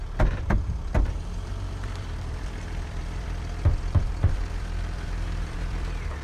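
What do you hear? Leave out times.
A steady low rumble like a running vehicle engine.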